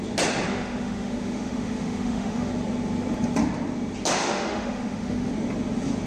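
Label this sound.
cricket bat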